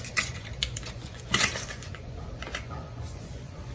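Irregular light clicks and taps of hard plastic being handled: fishing lures set into the compartments of a clear plastic tackle box. The loudest click comes about one and a half seconds in.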